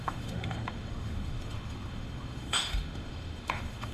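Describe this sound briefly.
A steel spoon scrapes and taps against a stainless-steel mixer jar and bowl as ground mung bean batter is scooped out.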